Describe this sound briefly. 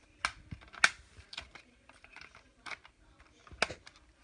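Irregular light clicks and taps, a few of them sharper: handling and movement noise from a phone being carried and swung around a room.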